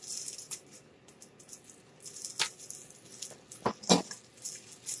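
Bubble wrap and plastic packaging rustling and crinkling as it is unwrapped by hand, with a few sharp crackles.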